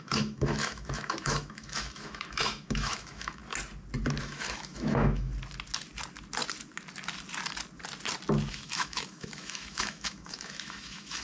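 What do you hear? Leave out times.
Red slime being kneaded, squeezed and stretched by hand, making rapid, irregular sticky clicks and crackles.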